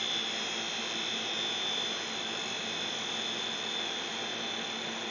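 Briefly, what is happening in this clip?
Open 500 GB Maxtor hard drive spinning with its crashed read/write heads scraping the platter surfaces: a steady high hiss over a faint hum, slowly getting quieter. The scraping is the sign of a head crash on both sides of all platters.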